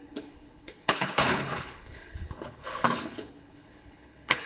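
Metal baking sheets clinking, knocking and scraping against a wire oven rack as trays of cookies are handled at the open oven: a scattered series of sharp clacks with short scrapes between.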